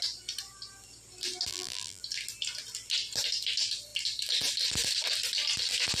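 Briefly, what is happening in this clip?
Mustard seeds frying in hot oil in a steel kadai.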